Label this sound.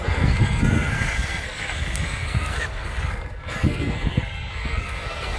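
RC car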